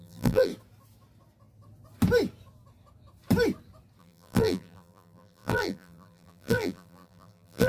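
Bare hand chopping down on a green coconut to split it open, seven blows about a second apart, each struck with a short shout that falls in pitch.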